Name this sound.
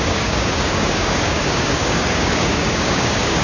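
creek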